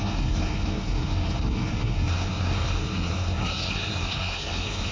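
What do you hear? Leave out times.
Eicher 557 4WD tractor's three-cylinder diesel engine running steadily under load as it drives a rotavator through a flooded paddy field.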